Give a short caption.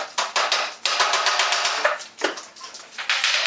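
Wood glue squeezed from a plastic squeeze bottle onto a pine board's edge.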